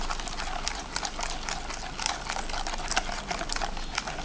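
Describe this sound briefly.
Wire whisk beating egg yolks and sugar in a glass bowl: rapid, irregular clicking and scraping of the wires against the glass, with wet sloshing of the yolk mixture.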